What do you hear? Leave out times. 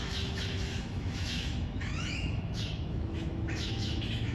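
Birds chirping.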